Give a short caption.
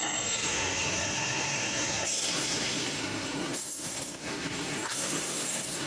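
Steady hum of a hydraulic punching machine's power unit, with several clanks and scrapes of punched steel square tubes being handled against it.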